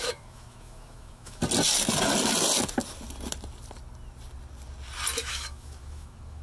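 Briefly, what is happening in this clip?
Steel shovel scooping and dumping damp concrete mix onto the ground.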